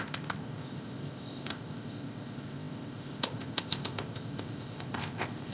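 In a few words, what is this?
cockatiel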